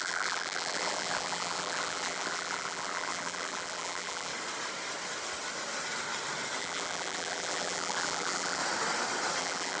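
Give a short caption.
Prewar American Flyer tinplate toy train running on tubular metal track.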